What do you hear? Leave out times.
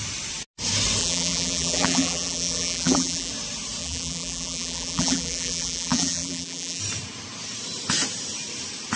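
Automatic liquid sachet packing machine running: a steady mechanical hum broken by sharp pneumatic air hisses and clacks from the piston filler and sealing jaws.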